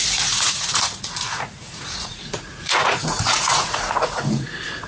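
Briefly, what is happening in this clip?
Paper release sheet being peeled back off a sticky diamond-painting canvas, crinkling and rustling, with a few sharp crackles as it comes away from the adhesive.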